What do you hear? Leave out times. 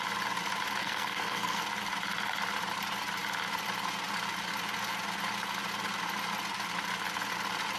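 Atlas lathe running with a router bit in its spindle, milling a slot in an aluminum block.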